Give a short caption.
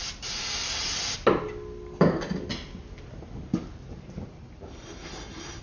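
A quick run of short hisses.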